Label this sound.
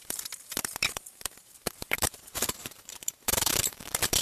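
tin snips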